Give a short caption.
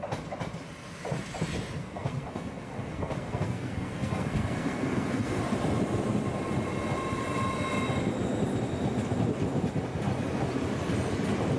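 A train running close by on the rails, its wheel noise building up and staying loud.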